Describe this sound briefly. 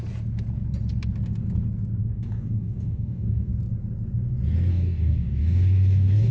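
Car engine revving hard as a sedan struggles to climb a loose dirt hill, over a steady engine rumble, heard from inside a following vehicle's cabin.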